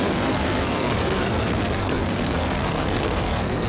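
Rocket engines at liftoff: a steady, unbroken rushing rumble of exhaust noise.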